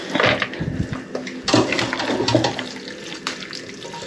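Marinade liquid squeezed by hand from vinegar-marinated pike, onion and carrot, running and splashing into a stainless steel pot with wet squelches, several squeezes in a row.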